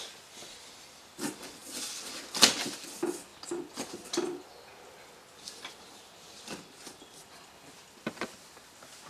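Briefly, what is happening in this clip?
Hand tools and small metal parts being handled on a workbench.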